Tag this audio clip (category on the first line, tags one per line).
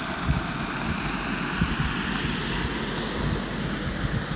Soundscapes > Urban
driving
tyres
car